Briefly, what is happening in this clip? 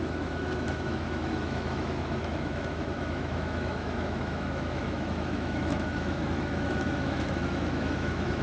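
Diesel locomotives of an approaching freight train, a steady low engine drone that grows gradually louder as the train nears.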